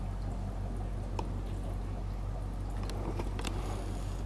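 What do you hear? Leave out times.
Aquarium filter running: a steady low hum with faint water trickling and a few sharp drips.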